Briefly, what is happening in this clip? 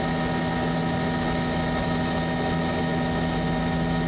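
Helicopter in flight heard from inside the cabin: steady, loud engine and rotor noise with a constant hum of several held tones that never changes in pitch or level.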